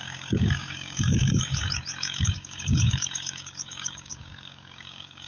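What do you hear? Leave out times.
Solis 4415 two-wheel-drive tractor's diesel engine running steadily under load while pulling a tillage implement through stubble, fading as the tractor moves off into the distance.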